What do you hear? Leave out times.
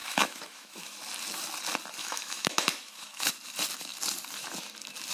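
Bubble wrap being handled and unwrapped from a packed item: continuous plastic crinkling with sharp crackles scattered throughout.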